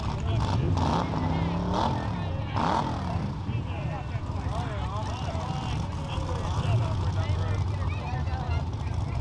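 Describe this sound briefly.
Race truck engines running at a dirt track.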